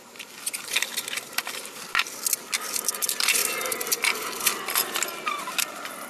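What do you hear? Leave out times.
Hands scooping, dropping and pressing loose, moist substrate into plastic tubs.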